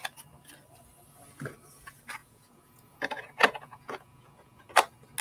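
Plastic model-kit parts clicking and knocking as the engine nacelles are handled and fitted onto a primed Razor Crest model. Scattered sharp clicks, a cluster a little past halfway and a few more about a second later.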